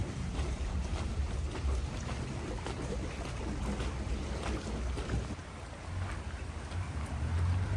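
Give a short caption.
Storm runoff water rushing and trickling down a mud-covered street, with rain pattering.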